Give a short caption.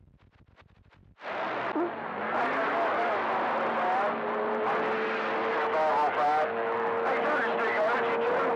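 CB radio receiver on channel 28 (27.285 MHz) picking up skip.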